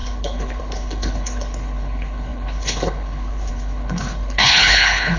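A person drinking from a plastic water bottle: a run of small clicks and crackles, then a loud, short rush of noise about four and a half seconds in.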